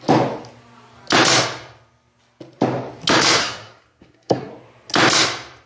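MTX pneumatic brad nailer firing brads into hardwood: about seven sharp shots, roughly one a second, each dying away over about half a second.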